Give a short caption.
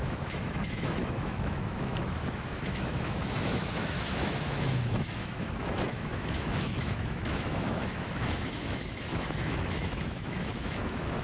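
Wind buffeting the microphone of a camera on a moving bicycle.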